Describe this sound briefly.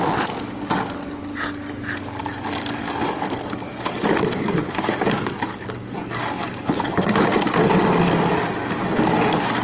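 Power Wheels toy jeep rolling over asphalt, its hard plastic wheels rattling and grinding on the road surface.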